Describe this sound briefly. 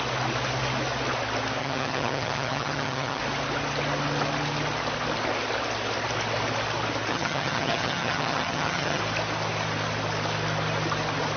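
Shallow river water running over stones in a steady rush, with a low droning hum underneath.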